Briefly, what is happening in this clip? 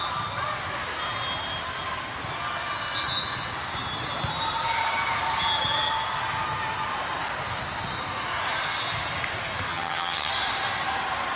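Din of a large volleyball tournament hall: many overlapping voices, balls being hit and bouncing on the courts, and short high-pitched squeaks now and then, all echoing in the big room.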